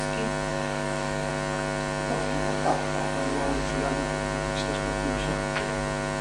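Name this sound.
mains hum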